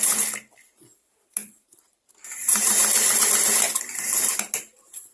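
Electric sewing machine stitching a velcro strip onto fabric in two runs: the first stops about half a second in, and the second starts about two and a half seconds in and runs for roughly two seconds before stopping.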